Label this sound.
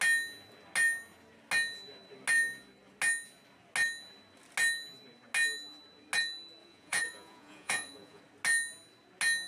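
anvil hammering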